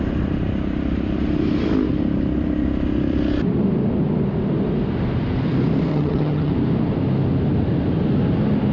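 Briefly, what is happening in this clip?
Four-stroke 450 supercross bike engine running at low, steady speed, close to the rider.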